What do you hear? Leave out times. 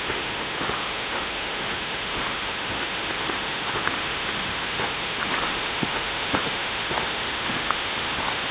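Steady rushing of a waterfall and creek, with footsteps crunching on a gravel trail throughout.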